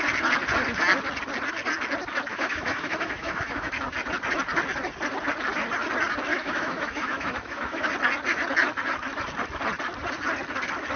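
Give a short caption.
A large flock of mallards and white domestic ducks quacking all at once in a dense, unbroken chorus as they crowd in to be fed.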